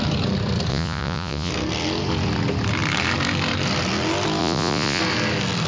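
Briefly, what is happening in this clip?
A procession of cruiser and touring motorcycles riding past one after another, their engines running in an overlapping drone, with revs rising and falling as the bikes go by.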